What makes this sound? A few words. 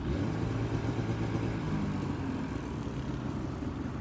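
snowmobile engine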